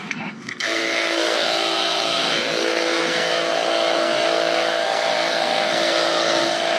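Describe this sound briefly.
Electric dog-grooming clippers with a #10 blade running with a steady hum as they shave a dog's leg.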